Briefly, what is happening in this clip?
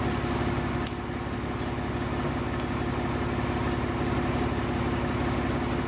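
Fire engine's diesel engine running steadily at high idle to drive its pump, a constant hum with a few short knocks and clicks over it.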